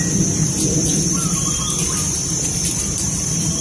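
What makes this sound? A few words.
rooster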